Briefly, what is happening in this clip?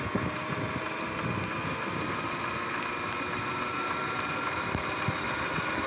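Sur-Ron X electric dirt bike accelerating.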